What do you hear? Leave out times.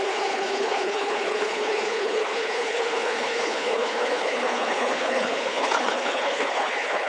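A Hokuso 9000 series electric commuter train pulling away from the station. The whine of its traction motors rises steadily in pitch as it gathers speed, over the growing noise of wheels on rail.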